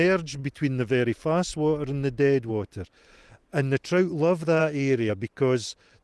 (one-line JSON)
{"title": "Kelso, Scottish Borders, UK - Tweed angler - Ronnie Glass", "date": "2013-04-25 19:46:00", "description": "Angler describes how to 'read' the River Tweed for fishing. Ronnie Glass from Kelso is a Scottish National Trout Fly Fishing Champion. We stood under Kelso Old Bridge with drizzle in the air, as he explained the river seam and why fish and fishermen like rain. AKG condensor mic (early experiment!) and Zoom H4N.", "latitude": "55.60", "longitude": "-2.43", "altitude": "34", "timezone": "Europe/London"}